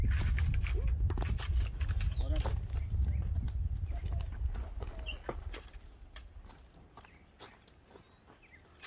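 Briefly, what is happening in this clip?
A long cane pole clicking and knocking against the branches of a guamúchil tree as pods are cut down. A low rumble runs under most of it.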